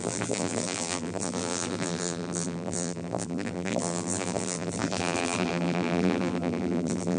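Ballpoint pen writing on paper: quiet, irregular scratching strokes, busiest in the first half.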